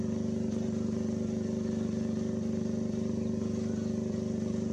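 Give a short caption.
A steady mechanical hum, like an engine or motor running at a constant idle, holding the same few low tones throughout.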